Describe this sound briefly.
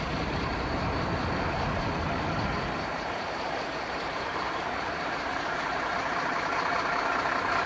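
Mercedes Econic refuse truck's diesel engine idling steadily.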